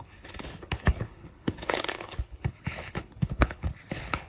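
A cat rubbing and mouthing the corner of a notebook: irregular scratchy rasps and crisp clicks of its mouth and cheek on the cover's edge.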